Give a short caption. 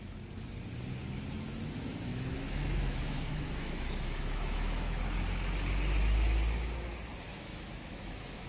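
Hino Ranger tanker truck's diesel engine and tyres passing close in traffic.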